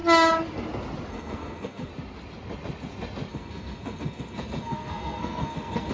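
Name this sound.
passing train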